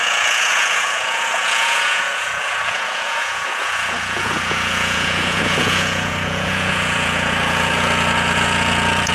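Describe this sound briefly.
Argo amphibious all-terrain vehicle on rubber tracks, its engine running under load as it ploughs through deep snow.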